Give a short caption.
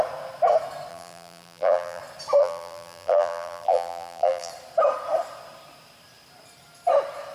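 A single hound baying while running a rabbit's scent trail.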